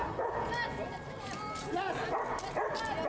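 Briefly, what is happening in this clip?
A dog yipping and barking over and over, amid the chatter of a crowd.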